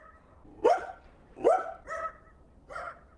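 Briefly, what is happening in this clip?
A dog barking.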